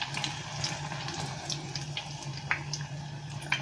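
Battered artichoke pieces frying in a pot of hot oil: a soft, steady sizzle with a few small pops.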